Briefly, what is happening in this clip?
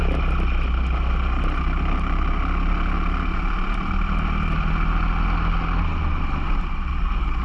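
Onboard sound of a Briggs & Stratton 206 single-cylinder four-stroke kart engine running at racing speed, its note stepping down and back up several times as the kart slows for corners and accelerates out of them.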